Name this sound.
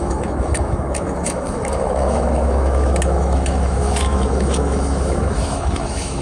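wind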